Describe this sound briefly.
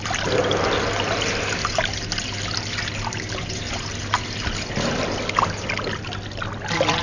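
Jets vacuum toilet: water running and splashing for most of the time.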